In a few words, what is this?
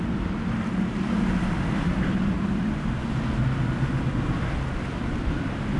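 boat engine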